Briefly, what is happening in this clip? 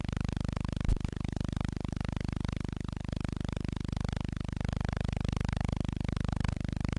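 Steady low hum with faint hiss: the noise of a silent film's transfer, with no recorded sound.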